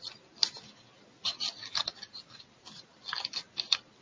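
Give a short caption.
Folded origami paper crinkling and crackling in faint, irregular snaps as fingers pinch and press it into shape.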